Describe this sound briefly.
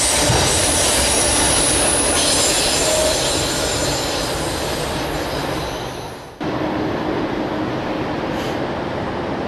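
A diesel-hauled freight train passing close.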